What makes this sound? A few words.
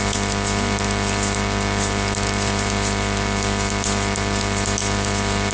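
knitting needles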